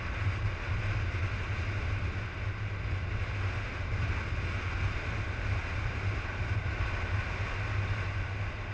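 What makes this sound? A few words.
vehicle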